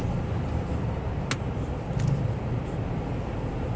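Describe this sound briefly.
A motor vehicle's engine running steadily with a low hum.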